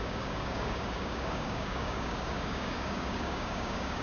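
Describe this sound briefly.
Steady, loud machinery din of a ship's engine room, many machines running together with no change, with faint steady whines over a deep rumble.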